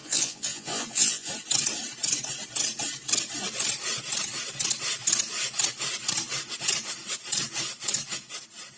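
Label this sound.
ratchet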